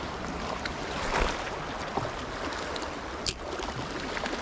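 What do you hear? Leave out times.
Small sea waves washing and lapping over shoreline rocks, the surf swelling and easing in turn.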